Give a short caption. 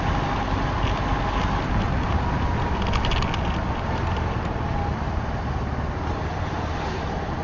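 Motorcycle engine running steadily while riding, over a constant rush of noise, with a faint whine that drifts slightly in pitch.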